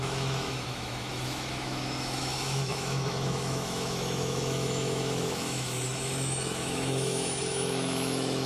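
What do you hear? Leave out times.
Super Sport class pulling tractor's diesel engine running at steady high revs under load.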